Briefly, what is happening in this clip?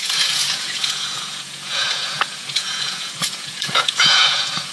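Mountain bike being ridden on a dirt trail: steady tyre and rolling hiss with frequent irregular clicks and knocks as the bike rattles over bumps.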